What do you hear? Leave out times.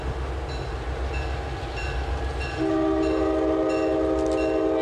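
EMD GP9 diesel locomotive's multi-note air horn blowing the grade-crossing signal (long, long, short, long) over the low rumble of the diesel engines.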